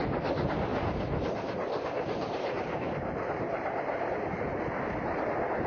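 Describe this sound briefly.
Running noise of a moving steam-hauled passenger train heard from inside a carriage: a loud steady rush with wheels clicking rapidly over rail joints.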